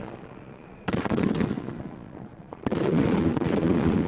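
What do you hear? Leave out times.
30 mm salute shells fired from single-shot bomb tubes (Iskra Siemanko Sredni). A small launch pop comes first.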